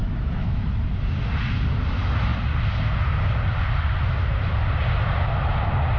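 Jet engine noise from a Transavia Boeing 737 on the runway: a steady, loud rushing that strengthens about one and a half seconds in, over a low rumble of wind on the microphone.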